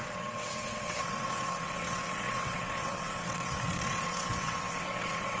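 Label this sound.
edge burnisher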